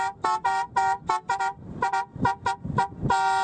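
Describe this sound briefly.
Multi-tone telolet horn on a Toyota Fortuner playing a fast tune of short horn blasts that jump from pitch to pitch.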